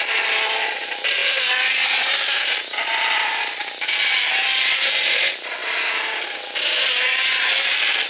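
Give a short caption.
Small electric motors and plastic Lego Technic gear trains whirring and grinding as a four-legged walking robot steps along.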